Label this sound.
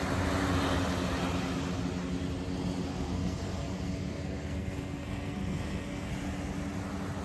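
airplane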